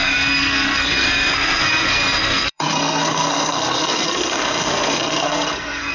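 Hilti TE 800-AVR electric demolition hammer running continuously as it chisels into concrete, a dense hammering racket with a faint steady hum. It breaks off for an instant about two and a half seconds in, then carries on.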